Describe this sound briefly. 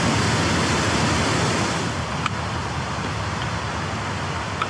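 Rushing white water of Stickle Ghyll, a mountain stream running high after a night of heavy rain.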